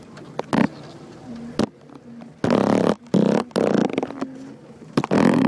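Daihatsu Fourtrak crawling over rough off-road ground, its engine a low drone under scattered sharp knocks and clicks. From about halfway there are several loud, rough rushes of noise.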